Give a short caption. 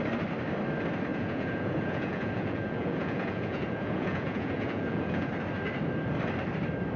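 Double-stack intermodal freight train rolling past: a steady rumble of steel wheels on rail with a continual clickety-clack of wheelsets over rail joints. A thin steady high whine runs through much of it.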